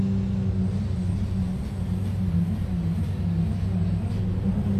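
Diesel pulling truck's engine running hard under full load as it drags a weight-transfer pulling sled, pouring black smoke. The engine note holds fairly steady and wavers a little in pitch partway through.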